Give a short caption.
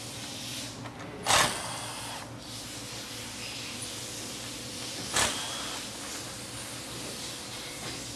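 Milwaukee Fuel cordless driver running in short bursts, spinning out the 13 mm extension-housing bolts of a Ford AOD transmission.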